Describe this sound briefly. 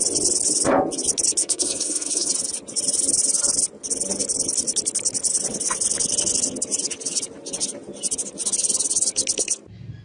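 A rusty steel knife blade scraped back and forth on sandpaper.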